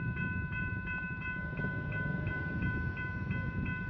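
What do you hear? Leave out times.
Level-crossing warning bell ringing in a steady, evenly repeating pulse, signalling that a train is approaching.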